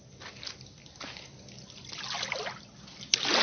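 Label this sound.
water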